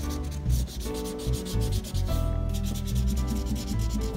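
Felt-tip marker scrubbing back and forth on corrugated cardboard as it colors in, in quick rubbing strokes, with a short break about halfway.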